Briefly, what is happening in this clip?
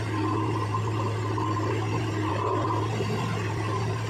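Diesel engine of a JCB 3DX backhoe loader running as the machine manoeuvres.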